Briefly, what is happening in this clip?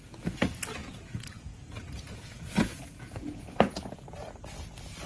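Handling noise from a hand-held phone being moved about, with scattered short knocks and clicks, about six in all, over a faint steady room hush.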